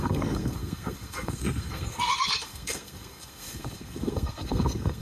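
Goats bleating in their pen: one call about two seconds in and another near the end.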